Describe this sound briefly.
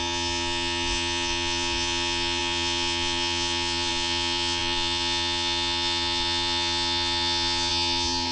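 Hitachi 1.5-ton air-conditioner compressor running with a steady electric hum while it pumps its discharge pressure up against a gauge in a compression test. It builds pressure quickly, which the owner takes as a sign that the compressor is still good.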